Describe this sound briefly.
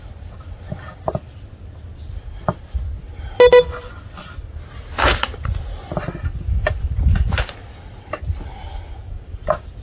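Knife trimming sinew and fat off raw beef ribs: scattered soft knocks, clicks and scrapes of blade and meat.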